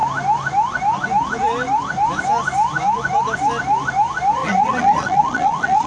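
Ambulance siren on a fast yelp, heard from inside the ambulance's cabin: rapid rising whoops, about four to five a second, repeating without a break over a low engine hum.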